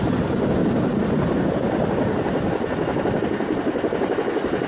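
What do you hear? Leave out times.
CH-47 Chinook tandem-rotor helicopter running on the ground with its rotors turning: a steady, dense rotor beat over turbine noise.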